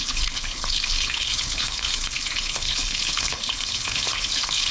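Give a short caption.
Sliced green chillies and ginger sizzling steadily in hot oil in a clay pot, stirred with a wooden spatula.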